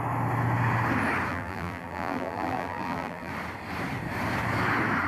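A First Great Western InterCity 125 high-speed train passing at speed. The leading Class 43 power car's diesel engine drone fades about half a second in and gives way to the rush of the coaches and the rhythmic clatter of their wheels, and a low engine drone comes back near the end.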